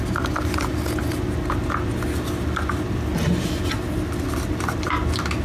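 Scattered short scrapes and clicks of a plastic squeegee spreading epoxy pore filler across a guitar's wooden back, over a steady low hum.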